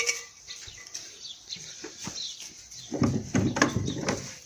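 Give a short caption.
A wooden rabbit hutch being handled and opened.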